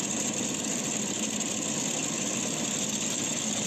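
Titan 40cc two-stroke petrol chainsaw idling steadily.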